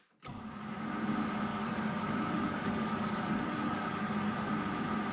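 Metal lathe switched on less than half a second in: the motor and gearing bring the chuck up to speed within about a second, then run steadily with a constant whine.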